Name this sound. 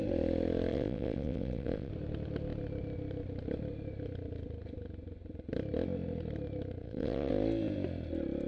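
dirt bike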